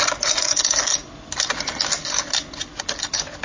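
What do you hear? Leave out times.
Plastic slotted miniature bases clicking and clattering against one another and onto a cutting mat as they are tipped out of a plastic bag and spread out by hand.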